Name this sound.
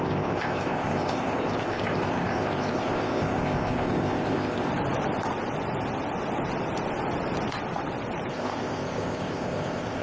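weir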